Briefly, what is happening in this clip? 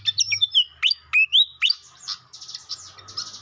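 Malaysian pied fantail calling and singing: dense runs of high chirps and quick sweeping whistled notes in several bursts, with a low hum underneath in stretches.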